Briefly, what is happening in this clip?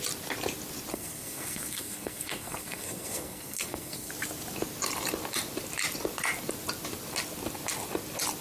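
Close-up chewing and crunching of crispy pork sisig made from pig ear and cheek, with frequent irregular sharp crunches and wet mouth clicks. A faint steady hum runs underneath.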